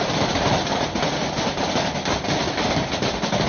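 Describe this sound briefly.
Heavy, wind-driven hail falling hard: a loud, dense, unbroken clatter of countless small impacts.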